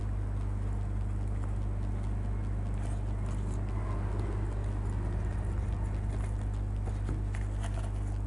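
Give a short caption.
Light rustling and scattered small ticks of dry powder being poured and tapped into a short metal pipe, over a steady low hum.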